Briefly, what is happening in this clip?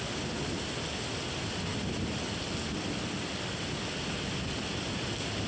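Steady rain falling in a thunderstorm.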